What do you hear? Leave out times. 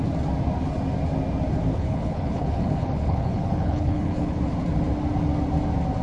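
TriMet MAX light rail train running, heard from inside the car: a steady rumble of wheels on rail with a motor hum that slowly shifts in pitch, and a few faint clicks.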